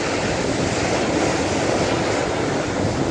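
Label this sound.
ocean surf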